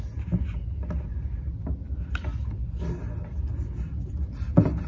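Soft rustling and rubbing of origami paper being folded and creased by hand against a wooden tabletop, in scattered faint touches, with one brief louder sound near the end.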